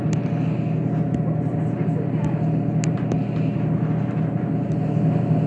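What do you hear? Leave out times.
Coca-Cola vending machine's refrigeration unit running: a steady low hum with a higher steady tone above it and scattered light clicks.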